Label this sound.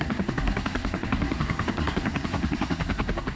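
helicopter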